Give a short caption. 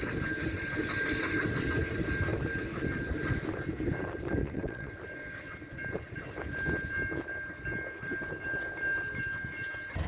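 Steam locomotive (Steamrail's R-class R761) passing a level crossing, its wheels clattering over the rails under a steady rumble, while the crossing's warning bells ring continuously.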